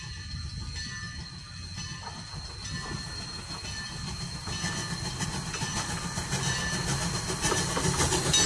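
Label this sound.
steam train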